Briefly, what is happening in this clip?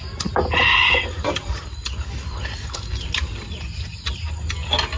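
Eating and table-handling sounds: scattered small clicks and taps of utensils, a glass and tongs.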